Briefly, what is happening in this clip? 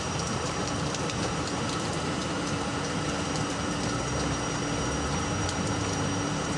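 Looftlighter electric charcoal lighter blowing superheated air into lump charcoal, a steady fan whir and hiss, while the charcoal is slow to catch.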